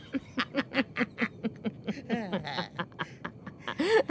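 Cackling laughter: a rapid run of short 'ha' syllables, about five a second, swelling to a louder burst near the end.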